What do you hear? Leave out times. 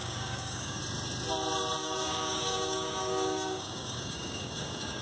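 Freight train's diesel locomotive horn sounding the grade-crossing signal: two long blasts, one short, one long, over the engine's rumble. After the last blast the freight cars roll past with a steady rumble and rattle of wheels on the rails.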